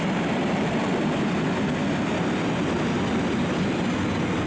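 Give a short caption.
Freight train of tank wagons rolling past at close range: a loud, steady rumble and clatter of wheels on rails.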